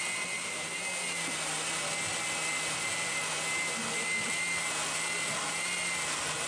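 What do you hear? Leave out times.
Electric countertop blender running at a steady speed, its motor giving a loud, even whine and hum as it churns a jar of mango drink.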